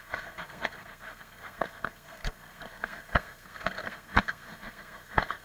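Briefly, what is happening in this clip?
Dirt bike rolling slowly with its engine silent, tyres crunching over gravel and grass and chassis rattling.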